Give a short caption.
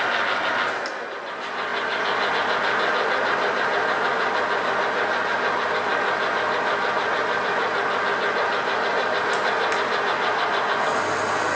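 Metal lathe running while a boring bar cuts inside the bore of a turned metal boss: a steady machining noise.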